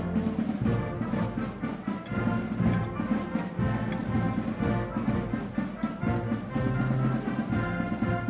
Poschiavo, Schweiz - Blechmusik von Poschiavo
Blechmusik in Poschiavo / Puschlav in der italienischen Schweiz zum Nationalfeiertag